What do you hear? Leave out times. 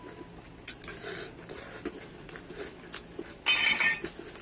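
Close-up mouth sounds of a person chewing a handful of rice and curry, with soft wet clicks and lip smacks.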